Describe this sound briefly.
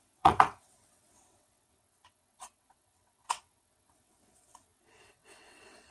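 Small clicks and taps from handling a dropper bottle and a box-mod vape's dripping atomizer.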